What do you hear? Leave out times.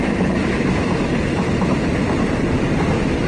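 A diesel-electric freight train led by a CSR locomotive passes close by, hauling a long line of container flat wagons whose wheels rumble over the rails.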